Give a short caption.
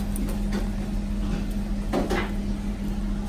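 Three or four short knocks and clatters.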